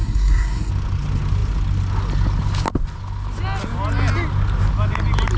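One sharp knock of a leather cricket ball striking something about two and a half seconds in, over a steady low rumble; faint distant voices follow.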